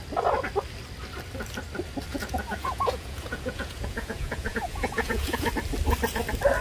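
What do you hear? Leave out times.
Chickens clucking in short, repeated calls.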